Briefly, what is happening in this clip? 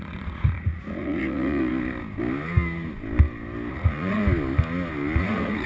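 Honda CRF250R's single-cylinder four-stroke engine, recorded from a camera on the bike, revving up and dropping off again and again as the throttle is worked through the track's sections. A few sharp knocks stand out over the engine.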